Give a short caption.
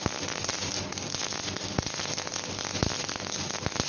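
MAG (CO2-shielded MIG) welding arc burning steadily along a corner joint, a continuous fast crackle with spatter flying off the weld.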